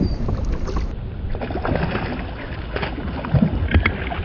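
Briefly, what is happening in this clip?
A hooked largemouth bass thrashing and splashing at the water surface beside a kayak, with irregular splashes and water sloshing against the hull.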